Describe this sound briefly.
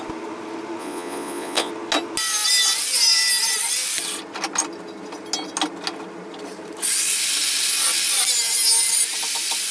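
Angle grinder with a cut-off disc cutting through steel tube in two passes.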